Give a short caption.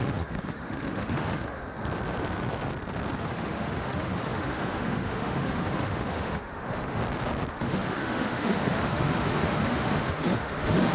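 Bixler 2 foam RC plane's brushless electric pusher motor whining at a steady pitch, heard from an onboard camera under heavy wind rush.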